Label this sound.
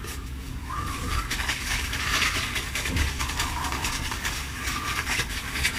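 shaving brush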